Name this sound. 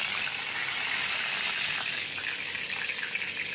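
frying oil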